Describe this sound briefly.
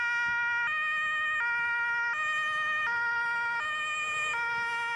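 German two-tone emergency vehicle siren (Martinshorn) from a passing convoy of Red Cross ambulances, alternating steadily between a high and a low tone.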